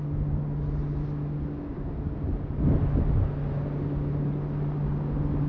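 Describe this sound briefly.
Boat's electric trolling motor running with a steady hum that shifts in pitch now and then as the boat creeps along.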